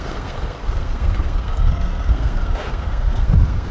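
Wind buffeting the microphone: an uneven low rumble that rises and falls in gusts, growing louder about a second in.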